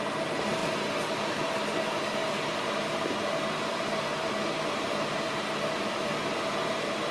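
Steady mechanical hum and hiss with a constant mid-pitched tone, unchanging throughout.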